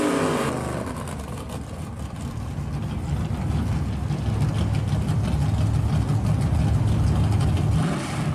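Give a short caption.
Two drag cars, a Fox-body Ford Mustang and a 1930s coupe.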